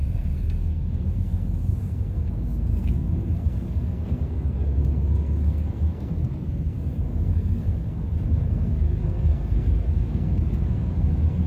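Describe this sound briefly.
Car driving, heard from inside the cabin: a steady low rumble of road and engine noise.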